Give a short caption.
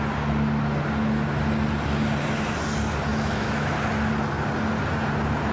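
Road traffic: a steady low engine hum under a wash of tyre and engine noise.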